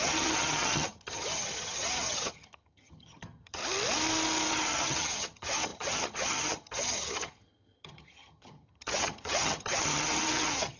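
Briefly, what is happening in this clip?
Cordless drill boring bolt clearance holes into wood through a stainless steel drill guide in an aluminium jig.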